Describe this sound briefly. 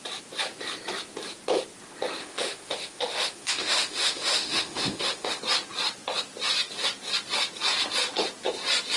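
Two-band badger shaving brush working soap into a lather.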